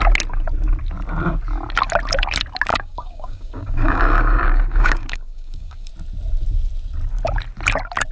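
Sea water splashing and sloshing around a camera at the surface as it dips in and out of the waves, with gurgling when it goes under. Several bursts of splashing come over a steady low rumble.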